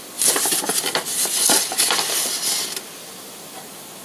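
A folded paper sheet being unfolded and handled: a run of crisp paper rustles and crinkles that stops about three seconds in.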